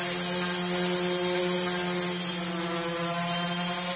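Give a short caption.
Makita M9202B 5-inch random orbital sander running steadily on a rough, unsanded wood plank: a steady motor hum with the hiss of the sanding disc on the wood.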